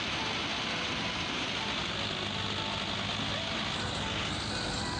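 Mahindra tractor-mounted combine harvester running: a steady engine drone under a loud, even hiss.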